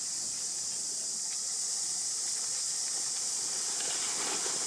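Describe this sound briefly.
Steady high-pitched drone of insects.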